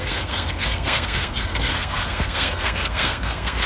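Gloved hand rubbing on the steel as it spins a threaded end piece off the pulley shaft of a Colchester Master lathe: a quick run of short, faint rubbing strokes, several a second.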